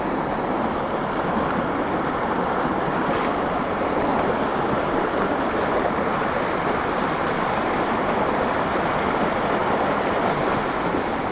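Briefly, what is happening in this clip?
A rocky mountain stream rushing and pouring over boulders in a steady, loud rush of water.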